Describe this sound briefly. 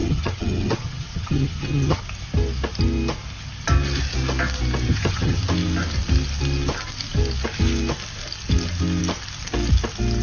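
Ginger, onion and garlic sizzling in hot oil in a stainless steel pan, with a wooden spatula stirring and knocking against the pan.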